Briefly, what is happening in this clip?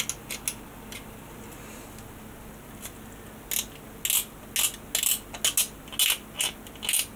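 Short, irregular scraping strokes on a plastic model kit part, scraping off excess paint.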